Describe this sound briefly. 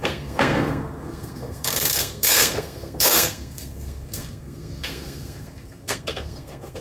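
Scattered clicks, taps and scrapes of hand work on a motorcycle's seat and rear subframe: a hand tool and gloved hands handling parts.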